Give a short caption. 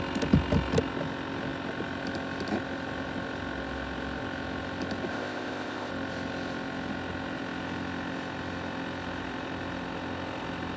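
Laptop cooling fan and hard drive running.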